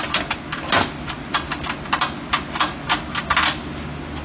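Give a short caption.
Irregular metallic clicks and taps as nuts are fitted by hand onto the bolts of the sheet-metal front cover of a clay target trap machine.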